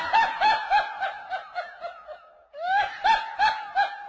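High-pitched laughter in rapid pulses, about six a second, that trails off about two seconds in and starts again a little before three seconds.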